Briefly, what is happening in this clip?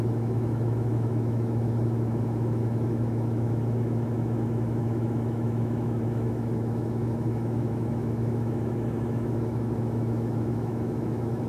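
Cabin noise of a Beechcraft 1900D on approach: its Pratt & Whitney PT6A-67D turboprop and propeller run with a loud, steady low drone, heard from the seat beside the engine.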